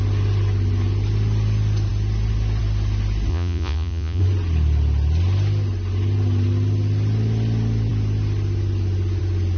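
Jeep engine droning steadily at low speed on a rocky dirt trail, heard from inside the open cab. About halfway through, the engine note dips lower for about a second, then comes back up.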